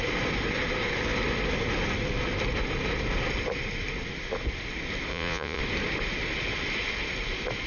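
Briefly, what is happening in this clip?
Gale-force wind buffeting the microphone over the rush of breaking seas around a small sailboat's stern, with a few short knocks.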